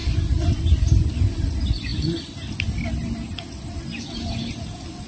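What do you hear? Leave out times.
Wind buffeting the microphone in uneven low gusts, with a steady high hiss and faint, scattered bird chirps.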